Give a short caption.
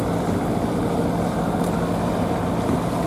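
Steady low engine drone with a faint hum, under a constant haze of wind and water noise.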